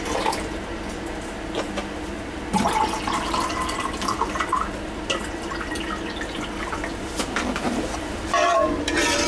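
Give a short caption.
Home cooking sounds: metal pots and pans clattering and knocking as they are handled.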